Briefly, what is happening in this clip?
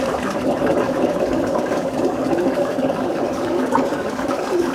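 Water spraying from a shower hose into a pigeons' bathing tub, setting the water in motion to coax the pigeons to bathe.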